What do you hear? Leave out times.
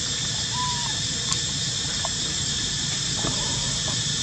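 Steady, high-pitched chorus of insects in the forest.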